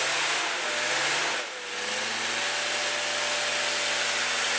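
Land Rover Discovery Td5's five-cylinder turbodiesel engine running hard under load as the truck climbs through a deep mud rut. The revs sag briefly about one and a half seconds in, then hold steady.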